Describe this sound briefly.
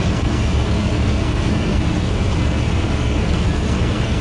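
Bus engine and road noise heard from inside the cab at highway speed: a steady, loud low drone.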